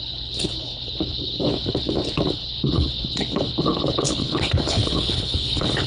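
Small plastic Littlest Pet Shop figurines and a toy shopping basket handled on a tabletop: scattered light clicks and taps, irregular, over a steady faint hiss.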